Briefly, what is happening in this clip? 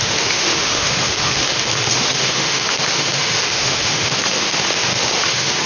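Light rain falling on a puddle and wet ground: a steady even hiss, with a few sharper ticks.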